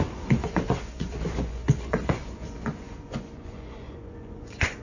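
Soft, irregular taps and scuffs of rubber boots stepping across a wet, freshly stripped tile floor, then one sharp finger snap near the end.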